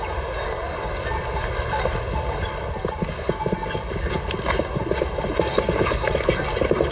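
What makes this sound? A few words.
horse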